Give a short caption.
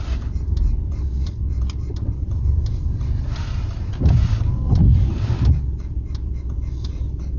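Steady low road rumble of a car, heard from inside the cabin.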